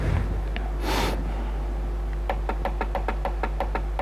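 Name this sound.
computer clicks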